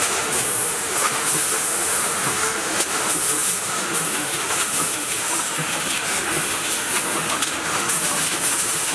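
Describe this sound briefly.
Rotary isobaric can filling machine running: a steady mechanical clatter of aluminium cans moving through the star wheels, with a continuous hiss.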